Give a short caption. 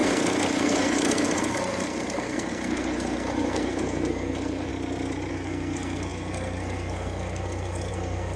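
Land Rover Freelander 2.0 Td4 (204D3) four-cylinder turbodiesel idling steadily with its oil filler cap removed.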